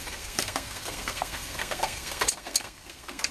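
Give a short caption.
Metal scraping and clicking of a screwdriver levering against the old brake pads to push the pistons back into a Bajaj Pulsar's front disc brake caliper. The clicks and scrapes come in quick, irregular runs.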